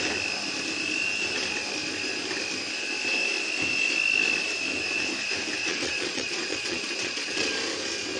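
Handheld electric mixer running steadily with a high motor whine, its beaters churning cake batter in a stainless steel bowl. The whine rises a little and grows louder near the end.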